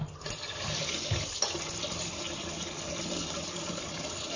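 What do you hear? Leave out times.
Kitchen tap running into an aluminium pot of wheat grains in a steel sink as the grains are rinsed.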